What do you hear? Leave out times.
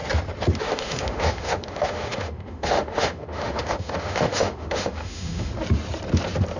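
Clear plastic clamshell tray and cardboard box being handled and fitted together: irregular plastic clicks, taps and crinkles.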